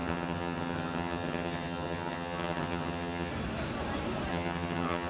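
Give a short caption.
Railway platform ambience: a steady low rumble with faint distant chatter from people waiting.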